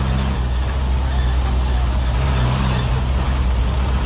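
1990s Mitsubishi engine of an old medium bus running under way, heard from inside the cab: a loud, steady low drone whose note shifts slightly about half a second in.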